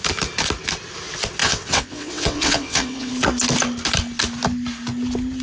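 A deck of oracle cards being shuffled by hand: quick, irregular card clicks and snaps. A low steady hum joins about halfway through.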